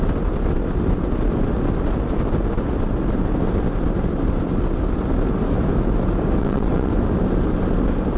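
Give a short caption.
Kawasaki Versys 650 parallel-twin engine running steadily at highway cruising speed, with a constant rush of wind over the camera microphone.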